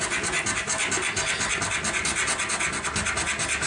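Scratching the coating off the panels of a Christmas advent scratchcard: a steady run of quick, even scratching strokes.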